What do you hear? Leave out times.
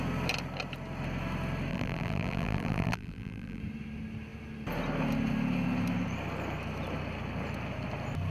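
Forklift engine running steadily as the truck drives, a low, even engine note that changes abruptly a few times.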